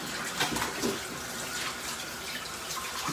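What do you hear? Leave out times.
Kitchen tap running steadily into a sink. It comes on abruptly, with scattered light knocks and clicks over the flow.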